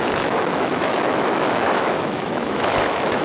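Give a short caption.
A model plane's electric motor running steadily as a whine over a constant rushing hiss.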